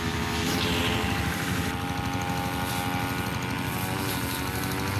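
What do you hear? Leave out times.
Two-stroke backpack brush cutter running at high revs while cutting grass.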